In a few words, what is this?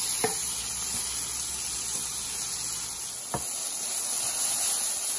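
frying food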